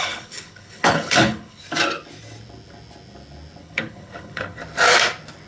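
Handling noise from a small plastic TV set being fitted to its metal desk stand: a few sharp knocks and clicks, the loudest two close together about a second in, and a short scraping sound later on.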